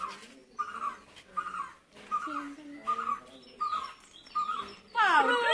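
A person's voice imitating an animal: short calls repeated about every three-quarters of a second, then a louder, falling wail near the end.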